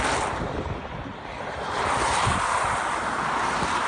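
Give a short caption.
Road vehicles passing close by.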